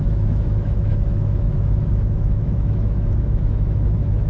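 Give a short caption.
Semi truck engine and road noise while driving at a steady speed, a constant low drone as heard from the cab.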